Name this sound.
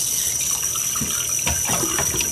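sink tap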